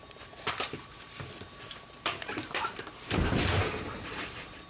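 Short scuffs and taps of a person handling a dropped pie on a tile floor, then a heavy thud about three and a half seconds in as he drops back against the kitchen cabinets and sits down on the floor.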